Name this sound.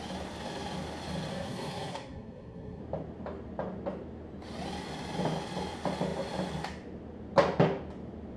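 power drill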